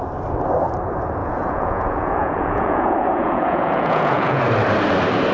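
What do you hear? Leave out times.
A formation of military jet fighters flying over.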